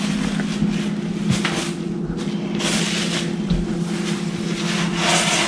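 Rubber grout float scraping and spreading grout across subway tile joints in about four short swishing strokes, the loudest near the end, over a faint steady hum.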